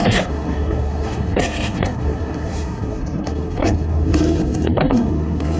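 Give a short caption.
Canvas paintings being handled and set down, with scattered light knocks, taps and scraping, over a steady low hum of street traffic.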